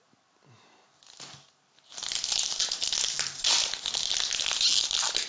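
A foil trading-card booster pack being torn open by hand: a long crinkly tearing and crackling of the wrapper that starts about two seconds in, with its sharpest rip about three and a half seconds in.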